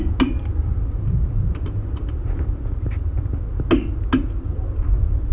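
Torque wrench set to 20 lb-ft clicking as it reaches torque on engine main bearing cap bolts: two pairs of sharp clicks, one near the start and one about four seconds later, with lighter metallic ticks between.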